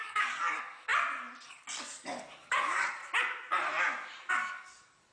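Dog barking in play between a bull terrier and a miniature schnauzer: a quick run of about a dozen short barks, two or three a second, that stops about four and a half seconds in.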